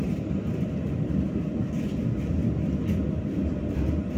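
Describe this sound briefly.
BKM-60102 tram running along the track, heard from aboard: a steady low rumble of wheels and drive, with scattered clicks and knocks from the rails.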